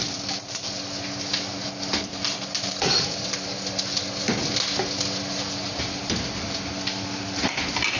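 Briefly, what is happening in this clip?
Food sizzling in a hot wok over a gas burner.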